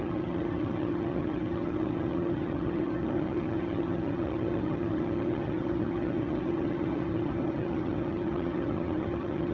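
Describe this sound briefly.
Steady machine hum and whir with a constant mid-pitched tone, unchanging throughout, from running laboratory equipment.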